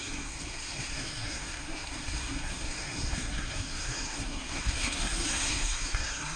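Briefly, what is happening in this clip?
Electric drive motor whining as the vehicle drives over rough grass and dirt, its high whine tones wavering in pitch with speed, over a steady rumble of the wheels on the uneven ground.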